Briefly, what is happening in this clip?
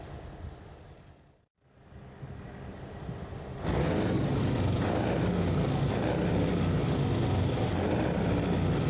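Scania L141's V8 diesel revved repeatedly while the truck stands still.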